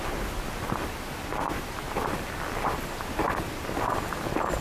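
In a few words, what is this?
footsteps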